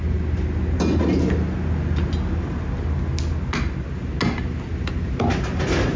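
Butcher's blade chopping mutton: a handful of sharp, irregular knocks, most of them in the second half, over a steady low hum.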